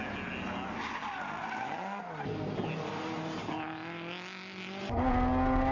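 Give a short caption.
Rally car engines revving hard, pitch rising and falling with throttle, as the cars slide sideways through a corner with tyres squealing and skidding on the tarmac.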